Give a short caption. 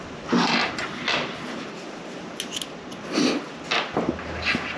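Small hand tools and plastic radio parts being put down and handled on a wooden workbench: a scattering of separate clicks and knocks.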